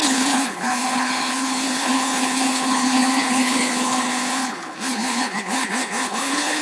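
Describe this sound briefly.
Small two-stroke nitro glow engine of a 1/10-scale RC truck running at high revs.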